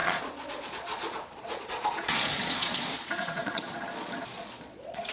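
Water running in a shower tub, with a louder burst of hiss about two seconds in.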